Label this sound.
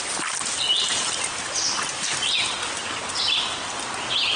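songbird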